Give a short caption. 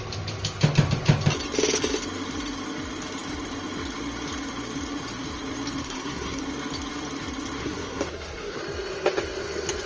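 Pork and cabbage sizzling in a frying pan, stir-fried with a wooden spatula.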